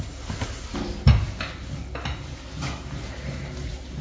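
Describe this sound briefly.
Rolling pin rolling out pizza dough.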